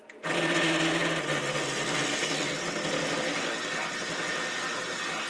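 SC2 mini lathe running while a 16 mm drill bores into spinning Delrin stock. The cutting noise starts suddenly about half a second in and then holds steady over the lathe's motor and gear whine.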